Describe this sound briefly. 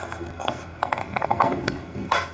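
Clear plastic food container clicking and knocking as a French bulldog bites and pushes it about.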